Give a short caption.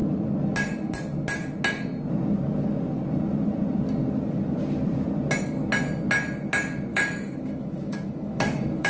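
Hand hammer striking red-hot angle iron on an anvil, forging it into a hook.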